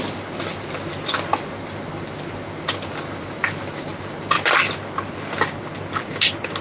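Paper die-cut pieces rustling and a plastic tub clicking as hands sort through them: scattered light taps and rustles, the loudest a short clatter about four and a half seconds in.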